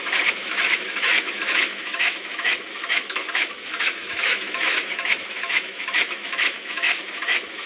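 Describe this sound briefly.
Chaff cutter machine running.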